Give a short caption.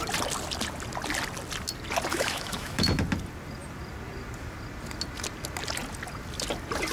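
Kayak paddle strokes swishing and splashing in the river water at an irregular pace, a few strokes louder than the rest.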